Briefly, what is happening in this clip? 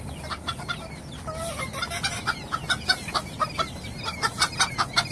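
Chickens clucking in quick runs of short clucks.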